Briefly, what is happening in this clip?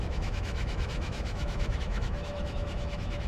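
A scrubbing pad rubbed hard over a dirty alloy wheel rim in quick, even back-and-forth strokes.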